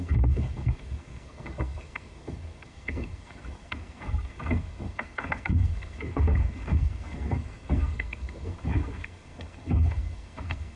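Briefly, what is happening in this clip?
Small waves slapping and knocking against the hull of a fishing kayak.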